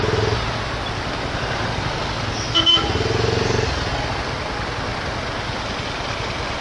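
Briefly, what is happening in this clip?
Motorcycle engine running at low speed in slow city traffic, its note rising and easing as it creeps forward.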